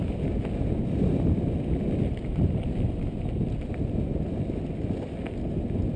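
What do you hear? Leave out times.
Specialized Demo downhill mountain bike rolling fast over a dirt trail, heard from a helmet-mounted camera: a steady low rumble of tyre and wind noise with small rattles.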